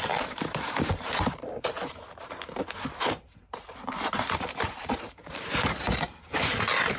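Corrugated cardboard shipping box being torn open by its tear strip: irregular ripping, scraping and rustling of cardboard, with one sharp knock a little before halfway through.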